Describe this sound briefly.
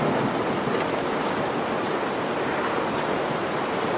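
Gentle, steady rain with no thunder: an even hiss of rainfall, with now and then a sharper single drop ticking.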